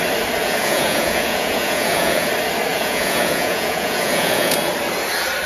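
Handheld electric heat gun running, a steady loud blowing rush of hot air over a fresh white airbrushed base coat to set the paint; it winds down near the end.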